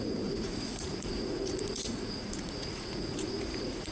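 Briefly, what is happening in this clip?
A few faint, sharp metallic clicks as a small slotted screwdriver bit meets and turns a tiny screw on a brass lighter's lever arm.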